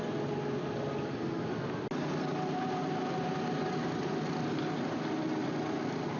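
Small gasoline engines of Speedway ride cars running as the cars drive the track, a steady mower-like engine drone, with a brief dropout about one and a half seconds in.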